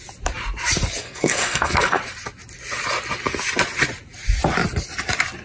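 Hardcover picture book being handled, opened and its pages turned: irregular soft paper rustles with a few sharp clicks.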